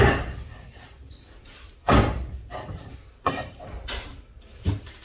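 Meat cleaver chopping raw meat on a wooden cutting board: two heavy chops about two seconds apart, then several lighter ones.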